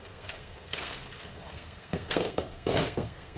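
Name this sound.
footsteps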